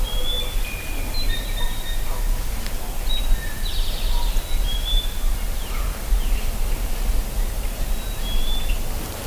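Songbirds chirping in the woods: short, high whistled notes and chirps scattered throughout, over a steady low rumble.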